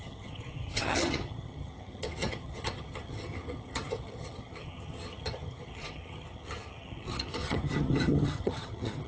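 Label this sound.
ratcheting wrench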